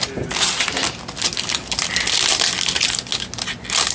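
Foil wrapper of a Panini Donruss Choice basketball card pack crinkling as it is torn open by hand: a run of short crackles, busier in the second half.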